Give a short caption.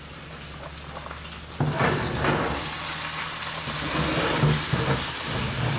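Kitchen handling: a few dull knocks.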